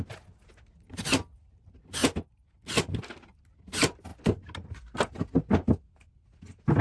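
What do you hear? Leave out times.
Hand work on a wooden face frame: a string of sharp clicks and knocks as a bar clamp is set and the wooden pieces and loose screws are handled.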